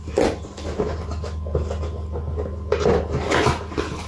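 Handling noise from a cardboard accordion box: a sharp knock about half a second in, then a louder knock and a few rustling bumps about three seconds in.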